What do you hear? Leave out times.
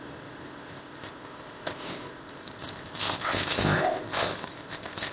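Foil trading-card pack wrapper being torn open and crinkled by hand.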